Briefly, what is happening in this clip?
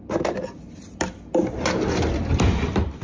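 Kitchen handling noises: scattered knocks and clatter.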